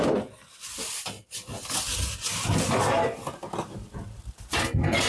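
Plastic wrapping and cardboard packaging rustling and scraping in irregular bursts as a plastic-wrapped cotton candy machine is pulled out of its shipping box, with a sharper burst near the end.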